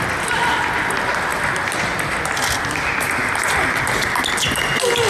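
Steady background noise of a busy hall with faint ball clicks from other tables, then near the end a few sharp clicks of a table tennis ball off bat and table as a rally starts, with a short squeak of a shoe on the court flooring.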